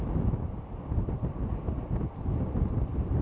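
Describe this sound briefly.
Running noise of a moving Indian Railways express train heard from one of its own coaches: a steady low rumble of wheels on the track, with wind buffeting the microphone.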